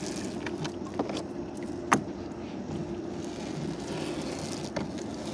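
A motor running steadily, with a few short sharp knocks, the loudest about two seconds in.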